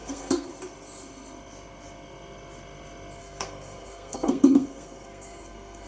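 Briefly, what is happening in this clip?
Stainless-steel kettle being handled and turned over: hands rubbing on the metal, with a few light knocks and clicks.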